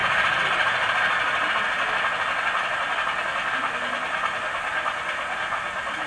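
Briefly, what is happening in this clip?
Recorded class 33 diesel engine sound played through the small speaker of a model locomotive's DCC sound decoder: a steady, tinny engine clatter with no deep bass.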